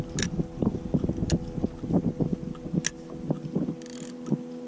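A motor's steady hum with light irregular knocks underneath, and three sharp clicks about half a second, a second and a half, and three seconds in.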